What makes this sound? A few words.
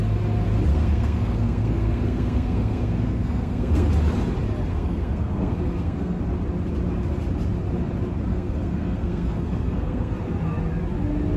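bus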